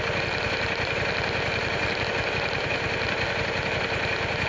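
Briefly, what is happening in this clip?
Buell 1125R's V-twin engine idling steadily while the motorcycle stands still.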